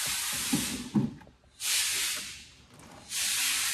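A hand sweeping across the textured surface of a 3D-printed plastic bumper, giving three rasping swishes about a second each.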